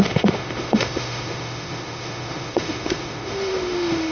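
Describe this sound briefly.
A few sharp, scattered clicks and knocks of a hand-held camera being handled close to a computer case, over a faint steady background noise.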